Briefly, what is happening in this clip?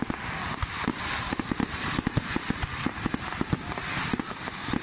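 Fireworks display.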